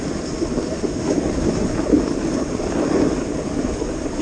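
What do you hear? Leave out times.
Snowboard sliding down groomed snow, its base and edges scraping in a steady hiss, with wind on the microphone.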